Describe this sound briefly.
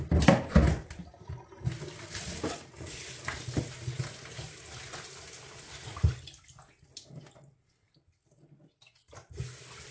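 Kitchen tap running into a steel sink, splashing over raw meat being rinsed by hand in a plastic bowl.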